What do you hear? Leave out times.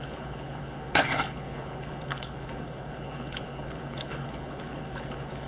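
Black plastic serving spoon scooping creamy sauce from a pan onto fettuccine in a bowl: soft wet scraping and light clicks.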